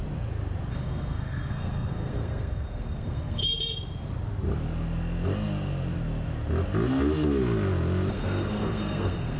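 Suzuki Gixxer motorcycle engine pulling away and accelerating, its revs rising and falling several times through the gears. A horn toots briefly about three and a half seconds in.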